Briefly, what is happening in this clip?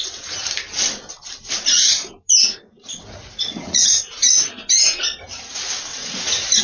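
Green date palm fronds rustling and scraping in irregular bursts as they are handled and pushed into place as nesting material, with a few high chirps from African lovebirds.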